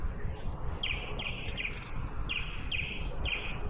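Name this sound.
birds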